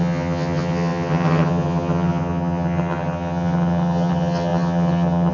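A rally car's engine running hard at steady high revs as the car drives across the ice track; the revs drop about halfway through and then hold steady again.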